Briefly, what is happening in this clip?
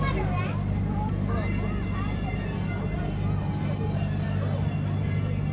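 Engine of a motorized river raft running with a steady low hum, under passengers' chatter and children's voices.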